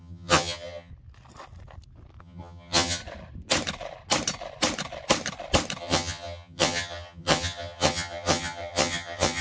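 A CZ P-10 F pistol firing a rapid string of about fifteen shots, roughly two to three a second, beginning about three seconds in, after a single shot near the start.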